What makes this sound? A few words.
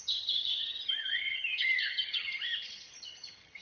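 bird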